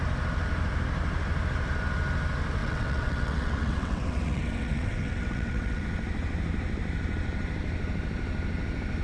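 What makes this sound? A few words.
road roller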